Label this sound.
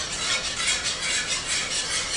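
whisk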